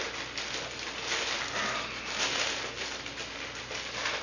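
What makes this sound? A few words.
plastic bag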